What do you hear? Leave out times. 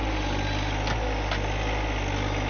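John Deere 1025R compact tractor's three-cylinder diesel engine running steadily.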